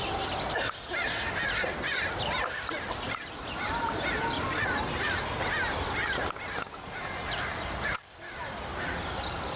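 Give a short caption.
Birds calling around a pond: many short chirps and calls over a steady background noise.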